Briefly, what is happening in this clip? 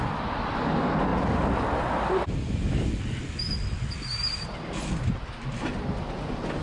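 Wind rush on a bike-mounted action camera mixed with trials-bike tyres rolling over pavement and paving slabs.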